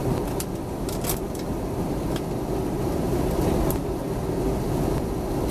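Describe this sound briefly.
Steady cabin noise of an Airbus A320-214 in descent, heard from a window seat over the wing: the low rush of its CFM56 turbofan engines and the airflow over the fuselage.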